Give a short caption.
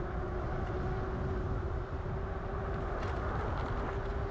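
Wind rushing over the microphone of a camera riding along on a bicycle in the rain, with a steady whine that rises slowly in pitch throughout.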